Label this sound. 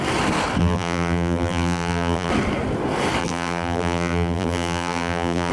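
skate wheels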